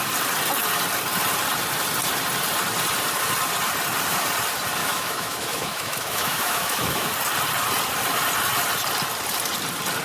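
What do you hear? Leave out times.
Steady rolling and rattling of a red steel-mesh utility wagon towed over cracked asphalt.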